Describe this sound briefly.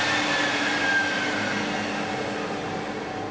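Laguna CNC router spindle whining steadily as it cuts 1/2-inch plywood.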